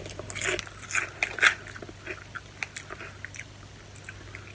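A thin potato chip being bitten and chewed: irregular crisp crunches, the louder ones in the first couple of seconds, then fewer and fainter as the chewing goes on.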